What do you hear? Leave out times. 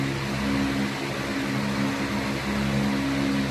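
A steady mechanical hum made of several low, level tones over a hiss.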